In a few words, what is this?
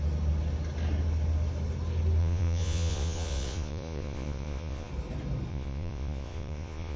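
vehicle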